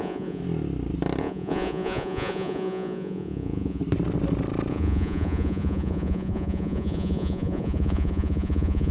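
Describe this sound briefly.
KTM RC200's single-cylinder engine through an aftermarket SC Project exhaust, loud.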